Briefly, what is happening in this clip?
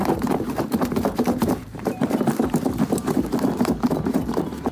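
Rapid, irregular knocking and clatter of hand work with bread for croutons.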